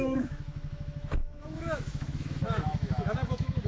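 A small engine running with a rapid, even pulse that grows louder about two and a half seconds in, with one sharp knock about one and a half seconds in. Men talk over it.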